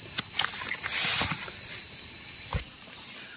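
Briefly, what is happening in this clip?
Dry leaf litter crackling and rustling as wild mushrooms are dug out of the forest floor by hand.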